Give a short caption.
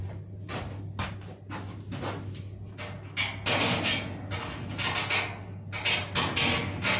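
Clatter, knocks and scraping of the spray booth's sheet-metal panels and fittings being handled and fitted by hand, in uneven bursts, over a steady low hum.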